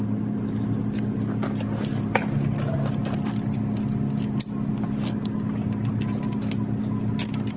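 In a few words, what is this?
bolts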